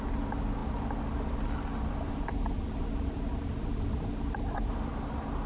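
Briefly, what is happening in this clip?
Toyota GR Yaris's 1.6-litre turbocharged three-cylinder engine idling steadily, heard from inside the cabin. A few light clicks sound over it.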